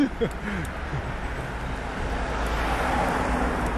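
Road traffic: a motor vehicle approaching on the road, its engine and tyre noise growing louder over the last two seconds.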